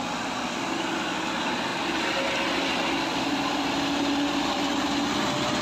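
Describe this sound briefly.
Diesel truck engine running under load, growing steadily louder as it draws nearer.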